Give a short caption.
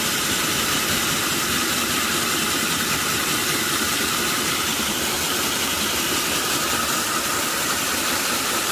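Stand-mounted electric diamond core drill running steadily under load, its large drum bit grinding down through asphalt while being cooled with poured water.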